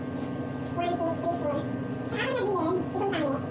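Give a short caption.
A steady electrical hum.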